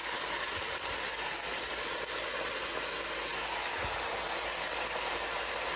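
Raw duck pieces sizzling in hot oil in a stainless steel pot as they are tipped in, a loud steady hiss. About a second before the end the hiss thins out and a lower rumble comes in.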